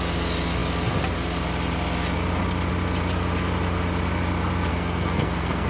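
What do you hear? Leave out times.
Firewood processor running steadily on its engine, with split softwood knocking as it drops out of the splitter, a few sharper knocks along the way.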